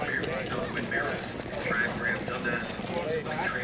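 Indistinct talking from people standing around the winning horse, over a steady low background rumble.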